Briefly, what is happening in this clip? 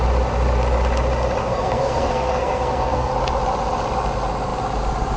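Martin Balis twin-cylinder model steam engine running steadily under steam at about 25 psi boiler pressure.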